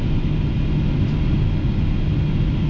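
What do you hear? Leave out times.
Steady cabin noise inside a Boeing 777-200LR descending on approach: a deep, even drone from its GE90 turbofans and the airflow, with a few faint steady whines above it.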